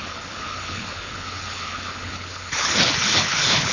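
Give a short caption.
Compressed air hissing out of a workshop's pneumatic nailer air line.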